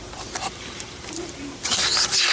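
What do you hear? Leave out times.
Picture-book pages being turned by hand: a clear plastic overlay sheet and paper pages rustling and sliding, with small clicks. A quiet pause follows.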